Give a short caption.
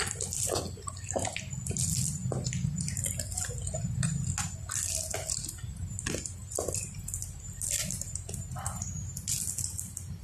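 Eating rice and curry by hand: fingers mixing and squeezing rice and curry on a ceramic plate, with chewing. It is faint, a run of many small, irregular clicks and crackles.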